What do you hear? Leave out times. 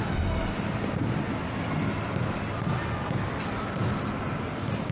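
Schoolyard ambience as school lets out: children's voices in the background and a run of sharp thumps at irregular intervals over a steady low hum.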